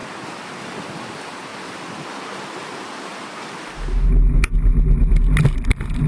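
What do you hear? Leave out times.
Heavy, uneven wind and vibration rumble on a handlebar-mounted GoPro HD HERO2 as a mountain bike rides along rough park paths.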